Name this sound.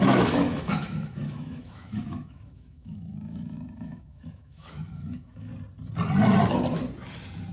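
wild boar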